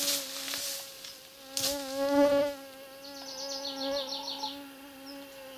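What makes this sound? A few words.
flying insect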